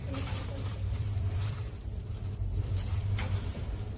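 Passenger lift running as the cab descends, heard from inside the cab: a steady low hum, with a couple of faint clicks.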